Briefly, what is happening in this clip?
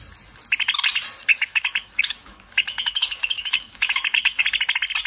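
A flock of caged budgerigars chattering.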